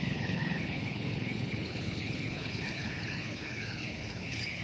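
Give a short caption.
A motor vehicle, most likely a motorcycle, passing.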